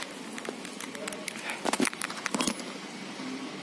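Indoor room ambience with faint, distant voices over a steady low hum. A scatter of sharp clicks and taps falls in the first three seconds.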